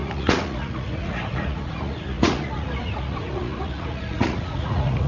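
Chickens clucking in the background, with three sharp clicks about two seconds apart over a steady low hum.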